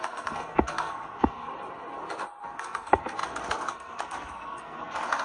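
Glass marbles rolling down a wavy groove in a wooden marble-run slope, a continuous rattle of clicks as they run along the wood and tap against one another. Four sharper clacks stand out, about half a second in, shortly after, in the middle and near the end.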